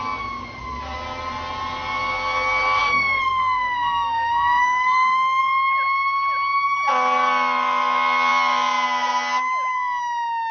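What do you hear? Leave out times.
Fire truck sirens wailing.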